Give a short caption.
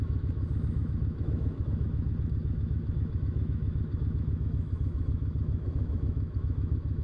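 2008 Yamaha Raider's 113-cubic-inch V-twin running at a steady cruising pace through its debaffled stock exhaust.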